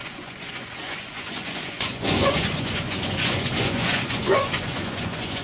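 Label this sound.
fox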